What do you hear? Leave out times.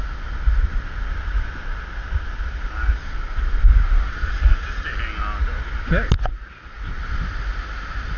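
Flash-flood runoff pouring over a sandstone pour-off as a steady rush of water, under low rumbling wind and handling noise on a helmet camera, with several sharp knocks.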